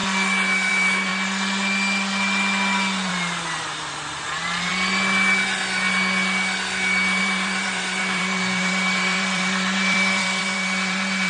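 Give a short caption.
A corded Drillmaster electric palm sheet sander running with a steady hum, its pad rubbing sandpaper over a stainless steel tumbler to scuff off the coating.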